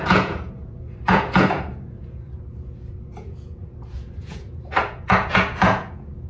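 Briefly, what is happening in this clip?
Wooden mallet striking a wooden-handled chisel, chopping a stopped rabbet into a pine board.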